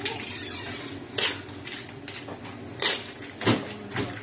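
Clam shells clacking against one another as hands move and press them in a plastic bucket, a few sharp separate clacks.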